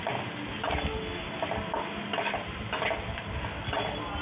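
A spatula scraping and knocking against an aluminium kadai at about two strokes a second, stirring crushed garlic and fennel seeds frying in oil.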